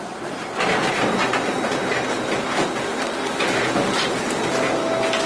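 Paper rustling and crackling as sheets of a document are handled and leafed through, starting about a second in as a run of short scratchy strokes.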